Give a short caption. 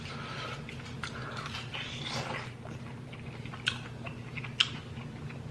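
Close-miked chewing of a crisp-fried birria taco.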